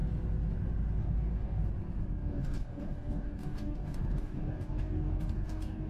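Cabin sound inside a Scania Citywide LFA natural-gas articulated bus under way: a dense low rumble from the engine and running gear, with a steady whine that comes in about two seconds in. Frequent short clicks and rattles from the interior fittings run through the second half.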